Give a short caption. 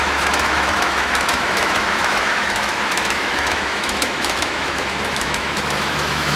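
HO-scale model trains running along the layout: a steady running noise of metal wheels on rail and electric motors, with three brief louder swells.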